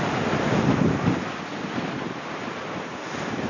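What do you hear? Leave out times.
Gusty wind buffeting the microphone ahead of an approaching severe thunderstorm.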